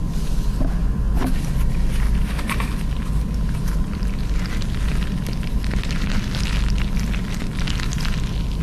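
Mesh stress ball filled with gel beads squeezed and worked close to the microphone: soft, irregular crackly squishing.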